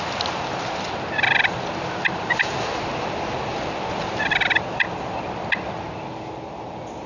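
Turkey clucks and short calls: about four sharp single clucks and two brief clusters of rapid notes, about one and four seconds in.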